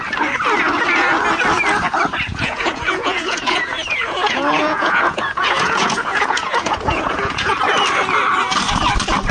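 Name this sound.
chicken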